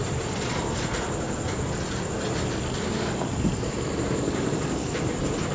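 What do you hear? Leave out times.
Loaded freight cars of a long train rolling slowly past on their wheels, a steady low rumble, under a shrill, evenly pulsing insect chorus.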